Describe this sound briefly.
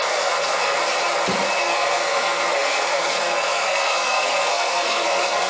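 Small electric transfer pump running steadily, drawing propylene glycol antifreeze from a bucket through a hose to fill a boiler heating system.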